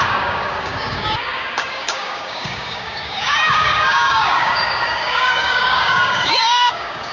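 Indoor volleyball play on a hardwood court: the ball being hit with sharp thuds, sneakers squeaking on the floor, and players calling out.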